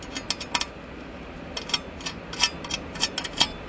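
Small metal clicks and clinks, irregular and light, as a small screw and fastening nut are handled against a stainless steel bracket.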